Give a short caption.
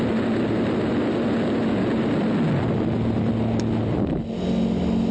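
Light aircraft's engine and propeller running steadily in flight, with heavy wind rush over the microphone.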